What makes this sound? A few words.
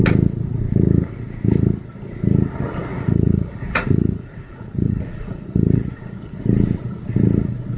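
cat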